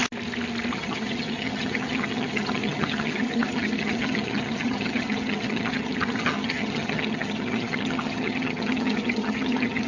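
Catfish pieces deep-frying in a basket deep fryer: the hot oil sizzles and crackles steadily, with a steady low hum underneath.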